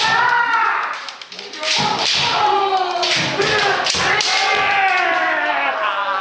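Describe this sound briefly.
Kendo practice: bamboo shinai striking armour and each other in sharp taps and knocks, with thumps of stamping feet on the wooden floor.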